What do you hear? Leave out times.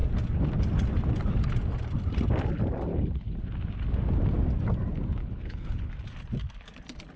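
Mountain bike riding fast down a dirt flow trail, with heavy wind on the microphone and tyre rumble.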